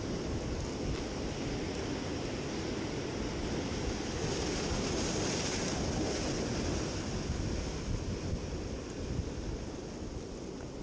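Ocean surf washing and breaking over jetty rocks, swelling louder as a wave comes through about four and a half seconds in, with wind on the microphone.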